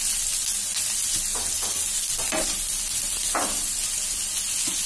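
Diced bitter gourd frying in a little oil in a nonstick pan, a steady sizzle, while a spatula stirs it, scraping against the pan four times; the loudest scrape comes about two and a half seconds in.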